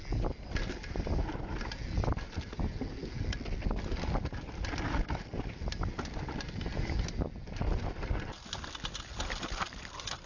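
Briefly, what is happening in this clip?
Mountain bike ridden fast down a rough dirt and rock trail, heard from a camera on the rider: a continuous rush of tyre and wind noise with frequent knocks and rattles from the bike over bumps and roots.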